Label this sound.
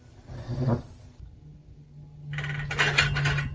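kayak rack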